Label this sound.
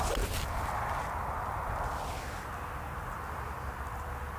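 golf shot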